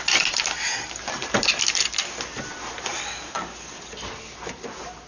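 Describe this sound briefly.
Plastic toy kitchen pieces knocking and clicking as a toddler handles them.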